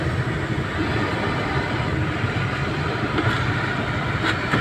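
Steady running of the idling Honda Civic and its AC blower, heard inside the cabin, with a couple of faint clicks near the end as the cabin-filter housing behind the glovebox is handled. The blower is passing less air than it should, which the technician puts down to a blocked air path past a clean filter.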